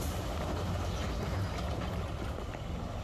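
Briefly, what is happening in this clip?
Heavy diesel earthmoving machinery, bulldozers and dump trucks, running steadily with a deep engine note and a few sharp clanks.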